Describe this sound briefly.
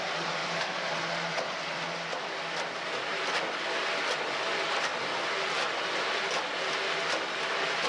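A firewood processing machine's engine running steadily at constant speed, with frequent short knocks and clatter over it.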